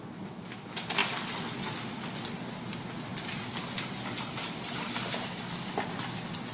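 Deer hooves splashing through shallow creek water: a burst of splashing about half a second in, then irregular smaller splashes and patters.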